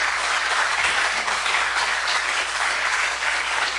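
Audience applauding: many hands clapping at an even level.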